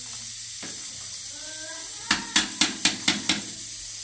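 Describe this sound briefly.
Metal ladle working in a cooking pot.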